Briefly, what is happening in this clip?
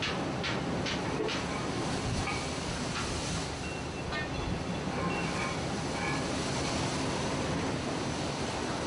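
Heavy diesel engines of loaded dump trucks and the vessel running with a steady rumble.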